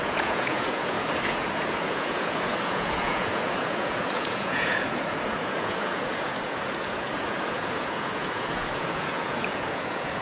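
Steady rush of a shallow river flowing over stones, with a few light clicks over it.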